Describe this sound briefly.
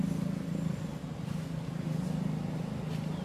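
A passing motor vehicle's engine.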